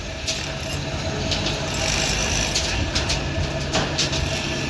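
Steady engine hum of site machinery with a constant whine, under light, irregular metallic clicks and scrapes as steel tie wire is twisted around rebar crossings with a hand tying tool.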